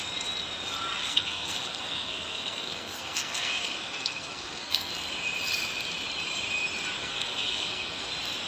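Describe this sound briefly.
Outdoor ambience of insects trilling steadily at a high pitch over a soft background hiss.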